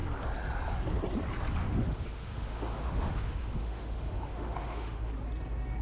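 Wind buffeting the microphone with a steady low rumble, over water lapping around a kayak and a few light knocks.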